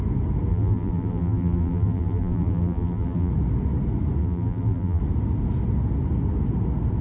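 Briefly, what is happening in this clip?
Steady cabin rumble of a Boeing 737 MAX 8 descending on approach, heard inside the cabin at a window seat over the wing: CFM LEAP-1B engine noise mixed with airflow.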